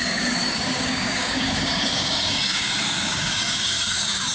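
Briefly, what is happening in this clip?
Air-ambulance helicopter running on the ground before takeoff: a steady turbine whine over a loud wash of rotor noise and low rotor beat.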